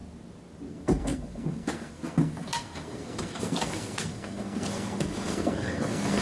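Elevator car at a stop: a run of sharp clicks and knocks, one as a button on the car panel is pressed. Then a steady hum and a rising rushing noise over a couple of seconds as the doors open.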